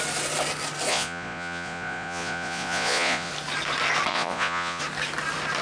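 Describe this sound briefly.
Hands opening cardboard shipping boxes: paper tear strips ripped along the box edges and flaps scraped and pulled apart.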